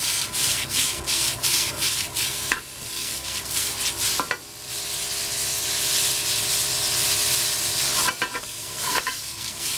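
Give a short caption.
A steady hum and roar from the gas stove while oil heats in an empty black iron frying pan.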